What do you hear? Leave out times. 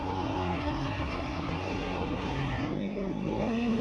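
Yamaha off-road motorcycle engine being ridden, the revs rising and falling again and again as the throttle opens and closes.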